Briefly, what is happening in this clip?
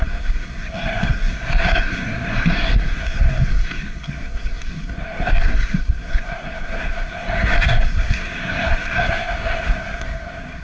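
Skis running through deep powder snow, with wind buffeting the body-worn camera's microphone. Irregular low thumps come through.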